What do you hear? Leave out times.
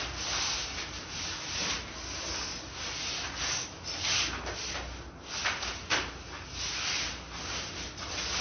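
Mesh fabric of a folding pop-up mosquito net rustling and swishing as it is wrestled and folded by hand, in many short, irregular rubs.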